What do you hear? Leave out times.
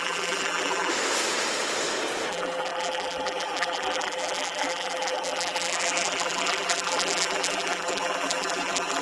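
Handheld butane blowtorch on a gas canister firing a flame onto melted cheese.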